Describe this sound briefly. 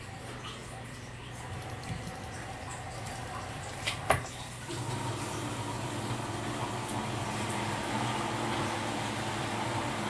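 Cricut Maker 3 cutting machine's motors running as it loads the vinyl mat, drawing it through the rollers and back with a steady hum.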